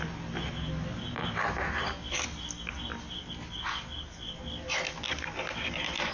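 Plastic stick-lids being pressed onto filled popsicle moulds in a plastic stand: scattered clicks and knocks, clustered near the end, over the on-and-off chirping of crickets.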